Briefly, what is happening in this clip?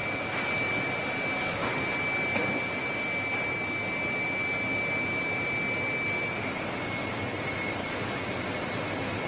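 Sawmill line machinery running: a steady loud mechanical din of motors, circular saws and chain conveyors.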